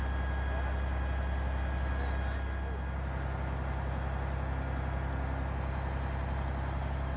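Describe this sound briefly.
Heavy crane truck's diesel engine idling with a steady low hum.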